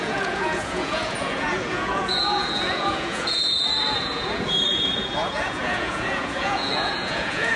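Crowd talking and calling out in a gymnasium, many voices overlapping, with four short, steady high-pitched tones in the middle, the first about two seconds in and the last near the end.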